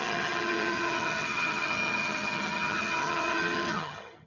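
Electric meat grinder motor running with a steady whine as cookie dough is pushed through its auger. About four seconds in it is switched off and its whine drops in pitch and dies away.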